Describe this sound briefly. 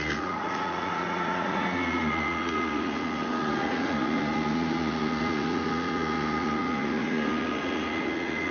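Sanitaire SC899 commercial upright vacuum cleaner running steadily on carpet.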